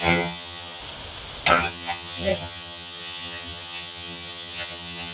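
A person's voice: two short, loud, noisy vocal bursts about a second and a half apart, then a brief spoken word, over steady room noise.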